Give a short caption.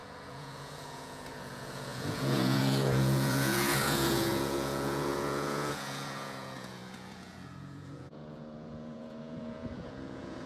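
Small motorcycles, one an American Lifan KP Mini 150, ride past close by.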